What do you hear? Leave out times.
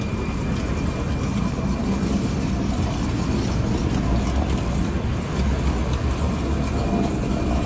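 Rhaetian Railway electric train standing at the platform, giving a steady machinery whir over a low hum, with a thin high steady tone.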